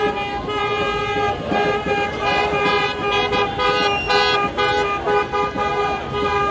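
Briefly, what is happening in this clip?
Car horns honking over and over in celebration, in short and longer blasts, over a crowd of fans shouting and cheering.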